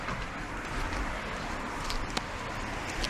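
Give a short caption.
A car driving past on the road and pulling away, its tyre and engine noise fading, over a steady low wind rumble on the microphone.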